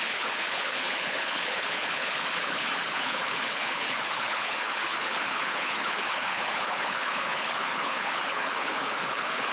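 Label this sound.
model train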